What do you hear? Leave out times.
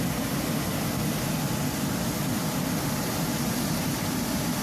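Automatic rollover car wash gantry running its cycle with no car in the bay: a steady, loud mechanical whir of its motors, with a faint steady whine.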